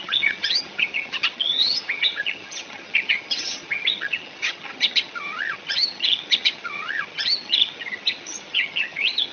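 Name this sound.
bulbul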